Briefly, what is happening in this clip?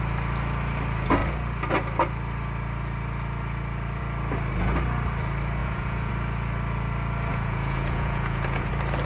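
Eastonmade 12/22 hydraulic log splitter running steadily on its engine.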